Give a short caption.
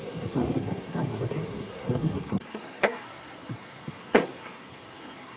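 A stick scraping and tapping against a plastic cup of wood glue and against a timber beam as the glue is spread.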